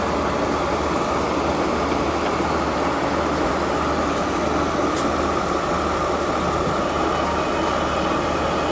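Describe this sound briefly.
Steady low hum inside a parked airliner's cabin, with indistinct voices in the background.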